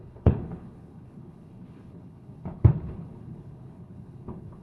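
Aerial firework shells bursting, a series of sharp booms each with a short echoing tail: two near the start, the loudest pair close together about three seconds in, and a faint one near the end.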